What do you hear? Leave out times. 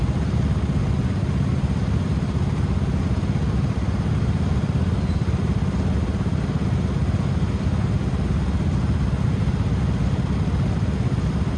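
Motor scooter riding through city traffic: its engine running under a steady haze of road and wind noise.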